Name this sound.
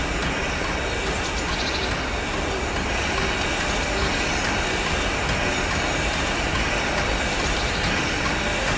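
steam train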